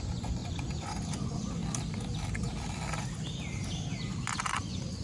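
Yamaha NMAX's CVT drive belt being worked off the pulleys by hand: light rubbing and small clicks of belt on pulley, with a short rattle of ticks about four seconds in.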